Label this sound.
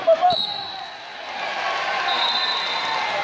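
whistle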